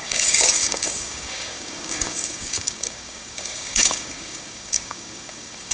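Steel tape measure being drawn out slowly along a milling machine's table: faint sliding of the blade with light clicks, and one sharp click about three and a half seconds in.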